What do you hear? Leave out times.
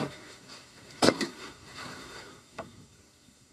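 A bow shot at a kudu bull.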